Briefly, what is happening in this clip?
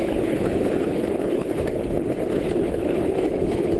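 Drift trike coasting fast down an asphalt road: its wheels rumbling on the tarmac, mixed with wind rushing over the on-board microphone, steady throughout.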